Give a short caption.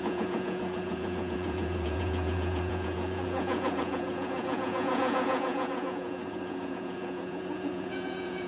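Metal lathe running with an engine crankshaft spinning in its chuck.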